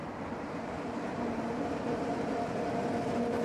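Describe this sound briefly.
SNCF electric locomotive running light, passing close by with a steady hum over rolling rail noise. It grows louder as it comes nearer.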